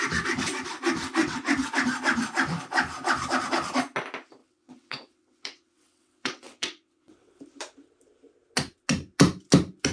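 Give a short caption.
A hand saw cutting through a wooden board in two long stretches of quick back-and-forth strokes.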